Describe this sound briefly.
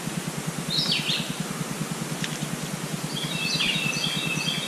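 Songbirds calling.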